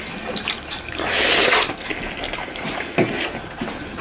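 Wet eating sounds of fish curry eaten by hand: lip smacks and sucking as fish is picked off the bones in the mouth, with one louder slurp about one and a half seconds in.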